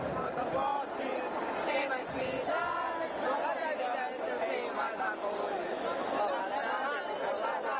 Av Rio Branco, Rio de Janeiro - RJ, República Federativa do Brasil - Protest on Rio Branco avenue in Rio de Janeiro
More than 100,000 people protest at Rio Branco Avenue in Rio de Janeiro.
Thousands Gather for Protests in Brazil’s Largest Cities
Protesters showed up by the thousands in Brazil’s largest cities on Monday night in a remarkable display of strength for an agitation that had begun with small protests against bus-fare increases, then evolved into a broader movement by groups and individuals irate over a range of issues including the country’s high cost of living and lavish new stadium projects.
The growing protests rank among the largest and most resonant since the nation’s military dictatorship ended in 1985, with demonstrators numbering into the tens of thousands gathered here in São Paulo, Brazil’s largest city, and other large protests unfolding in cities like Rio de Janeiro, Salvador, Curitiba, Belém and Brasília, the capital, where marchers made their way to the roof of Congress.